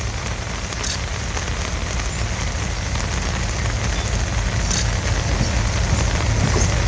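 Steady rain falling, with a diesel locomotive approaching; its low engine rumble grows steadily louder.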